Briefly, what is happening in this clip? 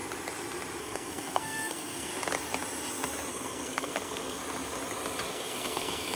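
Wood fire crackling as it catches in a grill, with scattered sharp pops.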